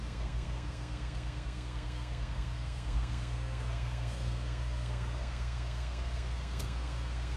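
Steady low machine hum under an even hiss, with one faint click about six and a half seconds in.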